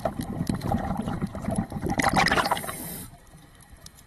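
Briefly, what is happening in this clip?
Scuba diver breathing underwater.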